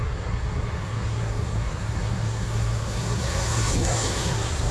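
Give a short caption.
Eachine Wizard X220S racing quadcopter in flight, its brushless motors and propellers giving a buzzing whine over a steady low rumble.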